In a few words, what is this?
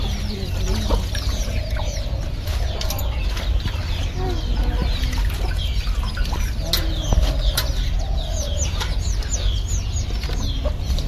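water splashing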